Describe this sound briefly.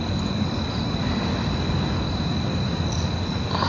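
Night crickets singing one steady, unbroken high-pitched tone over a continuous low rumble of background noise.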